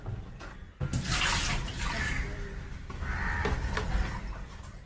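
Water splashing and sloshing in a plastic basin as a wet Shih Tzu puppy is dipped and held in warm bathwater, with a sharper splash about a second in.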